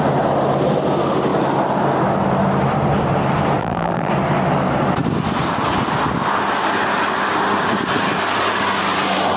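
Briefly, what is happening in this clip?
Car driving at highway speed: steady road and tyre noise with a low engine hum, heard from the moving car.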